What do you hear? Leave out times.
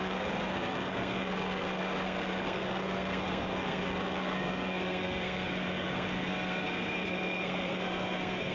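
Model airplane's motor and propeller, very loud and close as heard from a camera mounted on the plane, running at a steady throttle over a rush of wind.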